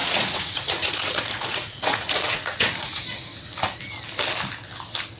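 Heavily taped packaging crinkling and crackling in irregular rustles as it is pulled at by hand to force it open.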